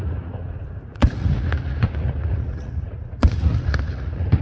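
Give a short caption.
Fireworks display.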